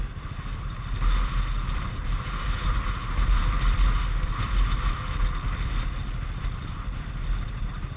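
Wind buffeting the microphone of an action camera, a rushing hiss over low rumbling gusts that picks up about a second in and again near the end.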